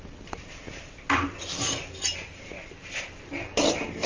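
Steel spatula scraping and stirring dry semolina around a metal kadai while it is dry-roasted, in several scrapes starting about a second in.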